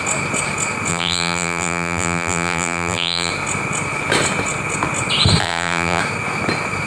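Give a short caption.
Badminton rackets striking a shuttlecock during a rally: four sharp, irregularly spaced hits.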